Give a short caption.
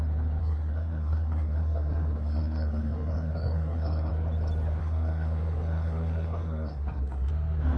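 Heavy diesel engine of earthmoving machinery running steadily at a constant pitch.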